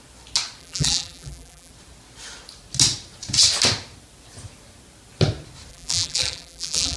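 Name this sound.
dog paws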